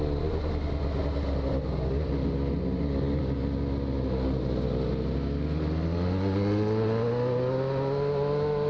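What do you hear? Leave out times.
Yamaha XJ6 600 cc inline-four with a de-baffled exhaust, heard from the saddle while riding in traffic: the engine note climbs and eases off several times as the throttle is opened and closed.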